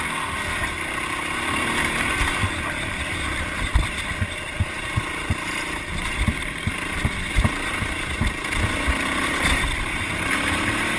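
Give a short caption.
Yamaha dirt bike's engine running as it rides a rough dirt trail, heard from a handlebar-mounted camera, with wind on the microphone and frequent low knocks from the bumps.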